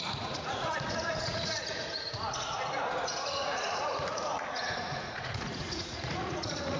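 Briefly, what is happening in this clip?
Basketball game in a sports hall: the ball bouncing on the court among short impacts, with players' voices calling and shouting throughout.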